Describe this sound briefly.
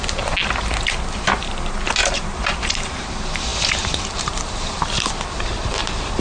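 Crispy fried tilapia crackling and crunching close to the microphone as it is torn apart by hand and chewed.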